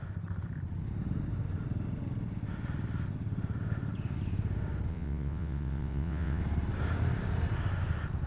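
Motorcycle engine running steadily at low revs, getting a little louder over the second half.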